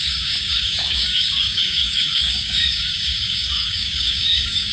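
Night chorus of frogs calling together with insects, a steady run of rapid, high pulsing calls.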